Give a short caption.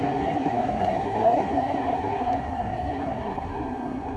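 An E7/W7-series Shinkansen train pulling out of the station.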